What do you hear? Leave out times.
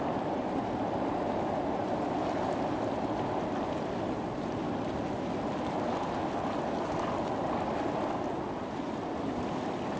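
Steady rushing of seawater, an even wash with no change in level.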